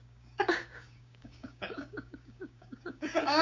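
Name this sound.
laughter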